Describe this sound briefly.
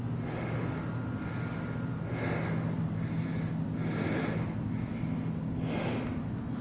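Footsteps crunching on gravel at a walking pace, with a steady low hum underneath.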